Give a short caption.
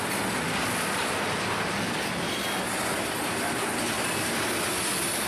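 Freight cars of a Norfolk Southern train rolling past close by: steady wheel-on-rail noise.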